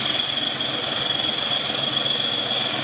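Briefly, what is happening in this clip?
Diesel locomotive engine running steadily close by.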